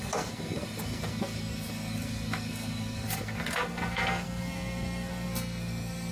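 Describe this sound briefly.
Engine running the hydraulic pump of a truck-mounted log splitter.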